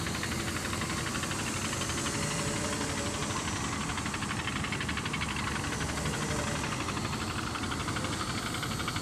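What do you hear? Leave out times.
T380 quadcopter's electric motors and propellers buzzing steadily in flight.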